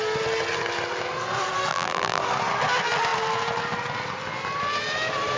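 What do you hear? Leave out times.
High-revving Ferrari racing car engines, Formula 1 cars among them, running hard on track. The engine pitch rises and falls as the cars accelerate, shift gears and pass.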